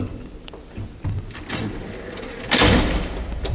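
Doors of an old Graham Brothers passenger elevator being worked: a few light clicks and knocks, then a loud clatter about two and a half seconds in and a low thud at the end.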